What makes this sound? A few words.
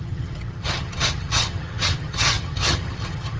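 RC snowmobile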